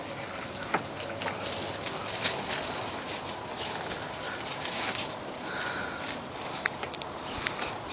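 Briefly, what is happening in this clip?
Muscovy ducks dabbling water from a metal roof gutter: scattered soft taps and clicks on the gutter.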